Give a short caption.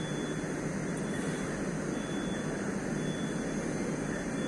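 Moscow Metro train of 81-717/714-type cars rumbling into the platform. After a short break in the sound, the train stands with its doors open over steady station noise.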